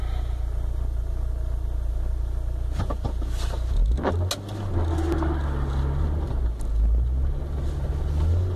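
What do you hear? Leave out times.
Car engine and tyre noise heard from inside the cabin while driving on a snow-covered road: a steady low rumble.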